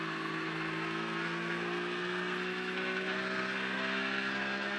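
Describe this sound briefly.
2SI AMW 100 hp two-stroke aircraft engine and propeller running at power.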